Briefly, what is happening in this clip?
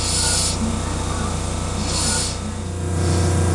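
Underfloor equipment of a Tobu 30000 series train at standstill.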